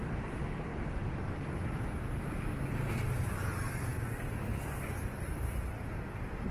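Road traffic on a city street: a steady hum of passing cars and motorcycles, a little heavier around two and a half to three and a half seconds in.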